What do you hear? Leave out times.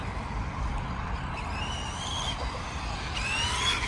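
Electric Kyosho GT2-E radio-controlled car driving on asphalt.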